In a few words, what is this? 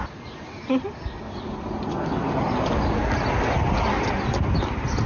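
car traffic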